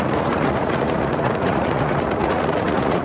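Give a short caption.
Wind rushing over the microphone and wheels clattering on the track, heard from the open door of a passenger coach running at high speed, with frequent sharp clicks as the wheels pass over rail joints and points.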